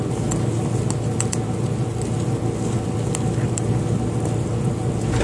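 Pet rat nibbling food held in its paws: a few faint sharp ticks, the loudest two close together about a second in, and a soft rustle near the end, over a steady low hum.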